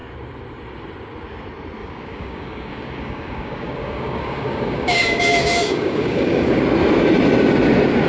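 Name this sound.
electric train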